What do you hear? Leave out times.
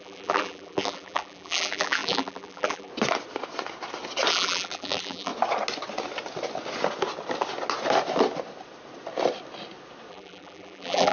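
Cardboard and paper packaging being handled: boxes slid and lifted out of a cardboard carton, with rustling and crinkling in irregular bursts.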